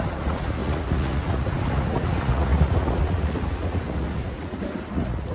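SsangYong Rexton Sports pickup's tyres running through a shallow, rocky stream: a steady rush of water splashing and churning that swells in the middle and eases near the end.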